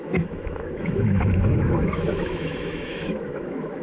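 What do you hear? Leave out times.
Scuba breathing through a regulator underwater.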